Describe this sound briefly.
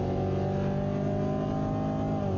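Chevrolet Camaro's engine heard from inside the cabin: idling at the line.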